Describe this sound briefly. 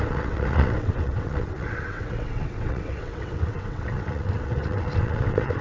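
Steady wind buffeting the camera microphone: a low rumble with a thinner hiss above it, rising and falling a little in strength.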